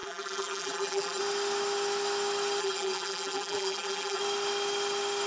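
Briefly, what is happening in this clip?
Homemade CNC router's small trim-router spindle, with its dust-extraction vacuum, running as it carves a groove through blue foam board: a steady high whine over a hiss.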